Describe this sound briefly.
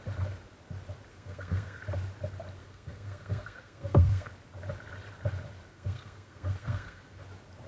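Sea kayak being paddled through calm water: water splashing and lapping against the hull in irregular pulses.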